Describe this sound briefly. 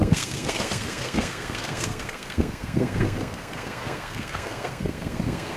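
Wind buffeting a kayak-deck microphone.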